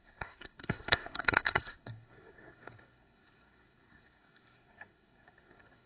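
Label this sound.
kayak paddle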